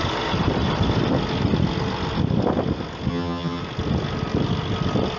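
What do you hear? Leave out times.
Caterpillar 3406 six-cylinder diesel of a 1980 Steiger Panther III 4WD tractor running, with steady high whines over the engine note.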